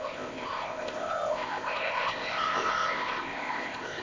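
People's voices: speech with some crowd chatter, growing louder about halfway through.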